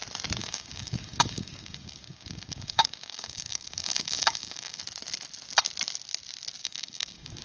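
Oil and uthappam batter sizzling on a hot griddle, a steady crackling hiss with occasional sharp pops.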